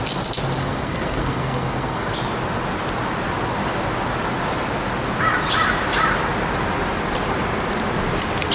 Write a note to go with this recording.
Outside on balcony, apartment complex, handheld size zoom recorder on portable tripod, clean sock over stereo microphones